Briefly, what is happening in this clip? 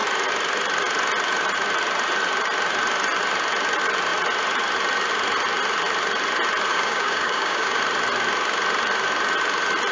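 Steady mechanical running noise, like a small machine or motor, with a constant high whine through it.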